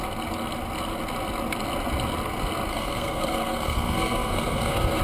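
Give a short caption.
Road bicycle rolling on asphalt, heard through a handlebar-mounted camera.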